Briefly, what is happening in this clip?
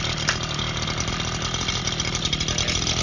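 Small 24cc two-stroke brush cutter engine running steadily and loudly, just after being pull-started.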